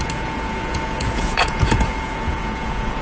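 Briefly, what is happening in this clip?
A few sharp clicks of a computer mouse and keyboard.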